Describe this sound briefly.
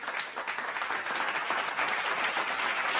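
Applause.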